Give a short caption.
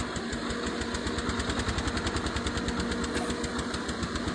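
Diesel engine of a Shantui SE90-9 crawler excavator running under load while the machine digs, with a rapid, even throb.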